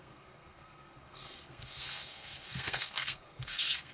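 Rustling of a paper decal sheet and a plastic-wrapped photo-etch fret being handled on a tabletop. It starts a little over a second in, with a few light knocks near the third second.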